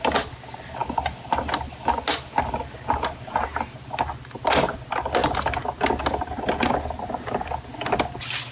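Big Shot die-cutting and embossing machine being hand-cranked, the plastic platform, cutting pads and embossing folder passing through its rollers with irregular clicks and knocks over a low rumble.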